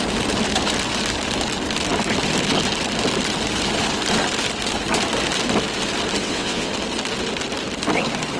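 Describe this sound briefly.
Toyota Land Cruiser 120 driving on a rough dirt track, heard from inside the cabin: a steady crunching hiss of tyres on gravel with many small ticks and knocks scattered through it.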